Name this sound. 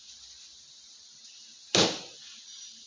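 knock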